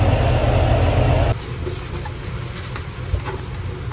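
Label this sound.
motor hum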